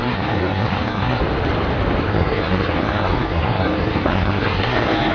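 Steady wind noise on the microphone mixed with the wash of ocean surf.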